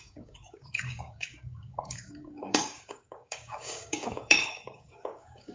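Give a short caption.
Close-up eating sounds: a metal spoon clinking and scraping against a glass bowl of soup in irregular sharp knocks, with chewing in between.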